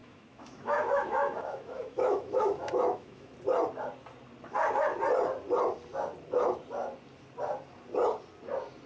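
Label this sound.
animal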